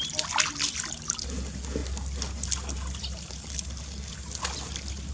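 Water trickling and splashing off hands rinsing a skinned mouse carcass in muddy water. About one and a half seconds in this gives way to a steady low rumble with scattered small clicks.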